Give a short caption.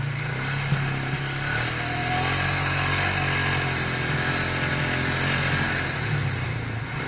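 Quad bike engine running under way, its pitch rising and falling as the throttle opens and closes. A few sharp knocks sound over it.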